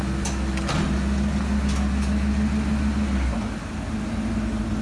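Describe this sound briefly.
A steady low engine hum, like a motor idling.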